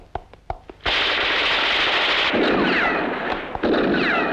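Quick light taps, about six a second, then about a second in a sudden loud burst of film gunfire and blast noise that carries on to the end. It surges twice more, with falling whines like bullets ricocheting off rock.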